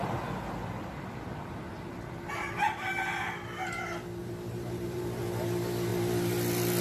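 A rooster crows once, about two seconds in, a single call lasting nearly two seconds. Underneath, a motor runs steadily.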